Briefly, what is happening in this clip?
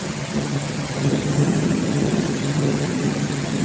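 Thunder from a pre-monsoon thunderstorm rolling over steady rain.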